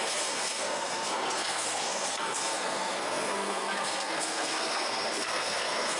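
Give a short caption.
Automatic carton palletizer running.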